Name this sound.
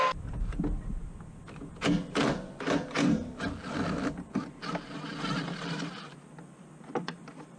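gas tank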